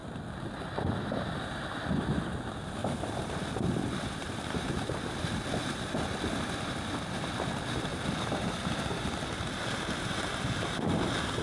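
Ground fountain firework spraying sparks: a steady hiss with scattered crackling pops, growing gradually louder.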